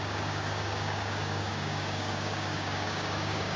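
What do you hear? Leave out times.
Small farm tractor engines running steadily.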